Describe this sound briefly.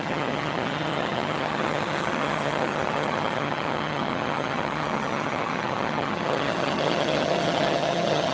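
Steady traffic and construction-machinery noise at a building site.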